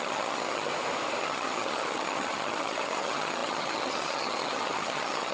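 Steady outdoor background of insects buzzing, an even hiss with no distinct events and a faint high steady tone above it.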